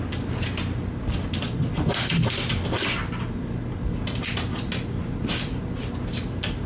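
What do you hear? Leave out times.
Basenji rummaging through a plastic tub of stuffed toys: irregular light clicks and rustles.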